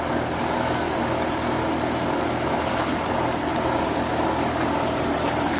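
Australian Shepherd puppies scuffling and wrestling on gravel: many small crunches and clicks, over a steady background hum.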